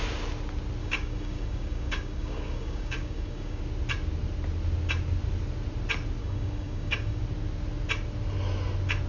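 A clock ticking steadily, about once a second, over a faint low hum.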